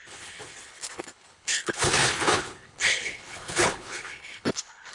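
A cat scuffling inside a cardboard box, which scrapes and knocks: a rough burst of noise about two seconds in, a shorter one after it, and a sharp knock near four seconds.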